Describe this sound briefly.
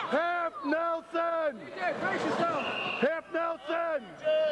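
Spectators shouting short, high-pitched calls of encouragement over and over, the same few words repeated in quick succession, with crowd noise behind.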